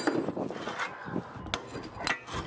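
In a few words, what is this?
bricks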